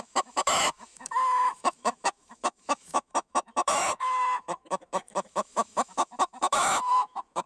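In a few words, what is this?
chicken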